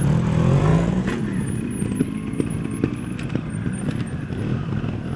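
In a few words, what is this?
motorcycle engine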